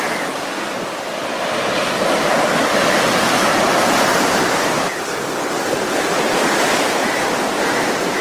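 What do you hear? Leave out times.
Sea waves breaking and washing up the shore.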